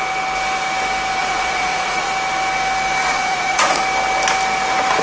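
CNC router's high-speed spindle running steadily without cutting, a constant high whine over a hiss. A couple of sharp clicks near the end.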